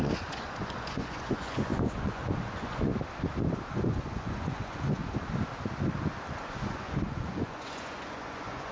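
Wind buffeting the microphone in irregular low gusts, settling to a steadier rush near the end.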